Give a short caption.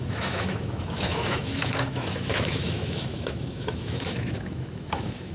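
Sheets of paper being handled and moved on a desk: scattered soft rustles and light taps over a low steady hum.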